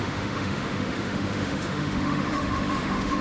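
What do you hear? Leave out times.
A motor engine running at a steady pitch over outdoor background noise.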